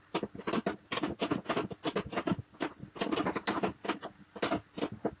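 Metal spanner clicking and clinking on a ball joint's nut and bracket as the ball joint is screwed in and tightened: short irregular clicks, several a second, with a pause near the end.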